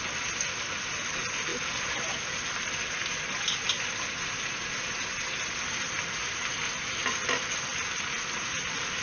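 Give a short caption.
Meat and onions in a clay tagine sizzling steadily over the heat, with a few light metal clicks from a garlic press being squeezed.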